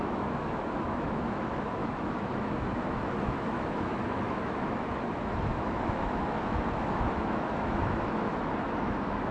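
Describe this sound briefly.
Irish Rail 22000 Class diesel multiple unit pulling away: a steady hum of its underfloor diesel engines and wheels on the rails.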